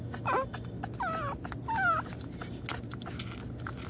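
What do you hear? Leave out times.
Newborn American pit bull terrier puppies squeaking and whimpering while they nurse.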